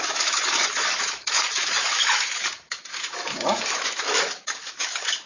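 Aluminium foil crinkling as it is folded over and crimped shut into a cooking parcel, in irregular bursts with a brief pause about three seconds in.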